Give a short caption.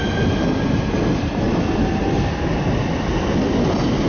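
Southeastern electric multiple-unit trains moving through the station: a high electric traction whine made of several steady tones over wheel-on-rail running noise.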